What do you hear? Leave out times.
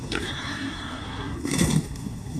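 Steel G nib in a bamboo dip pen scratching across paper as a looping stroke is written. It is faint.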